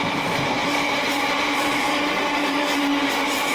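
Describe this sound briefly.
Freightliner Class 66 diesel locomotive, a two-stroke EMD V12, approaching and running through a station with a long freight of box wagons.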